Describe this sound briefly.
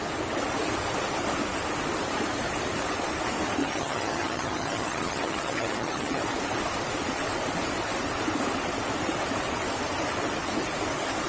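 Small river rushing and churning over rocks, a steady, unbroken sound of running water.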